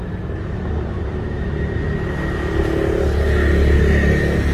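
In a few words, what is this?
vehicle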